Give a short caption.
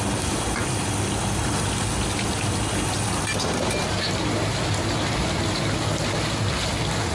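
Steady rushing noise of a hawker stall's kitchen.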